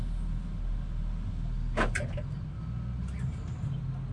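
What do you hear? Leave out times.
Cat 972 wheel loader's diesel engine running under load, its note shifting as it digs into the gravel pile and raises the loaded bucket.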